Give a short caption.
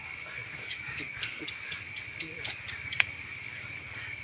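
Night insects trilling steadily.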